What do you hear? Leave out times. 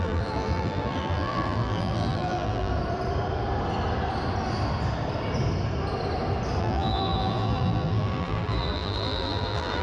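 Basketball game in a gym: the ball bouncing over a steady crowd hubbub.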